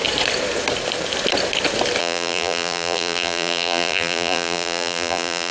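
Footsteps crunching over broken rubble and grit: irregular small crackles and clicks, one sharper crack about a second in.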